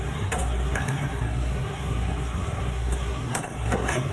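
A few sharp metal clinks of hand tools on the truck's exhaust aftertreatment hardware, one near the start and a cluster near the end, over a steady low hum.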